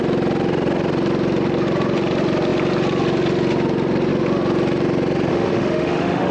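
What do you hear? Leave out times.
A motor vehicle's engine running steadily, its pitch drifting gently up and down as the revs vary.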